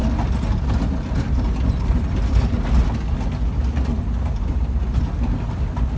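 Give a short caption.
Land Rover driving over a gravel track, heard from inside the cab: a steady low engine and road rumble with scattered brief knocks and rattles.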